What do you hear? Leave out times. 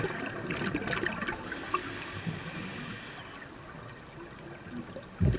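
Scuba diver breathing through a regulator underwater.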